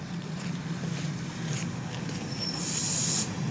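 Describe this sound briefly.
Six-car ER9M electric multiple unit pulling into the platform.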